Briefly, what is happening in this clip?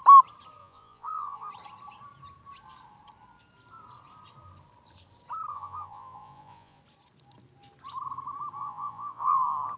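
Zebra dove (perkutut) cooing. A few loud rolling notes come first.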